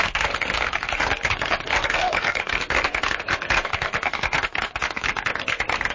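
Applause from a roomful of people, many hands clapping steadily.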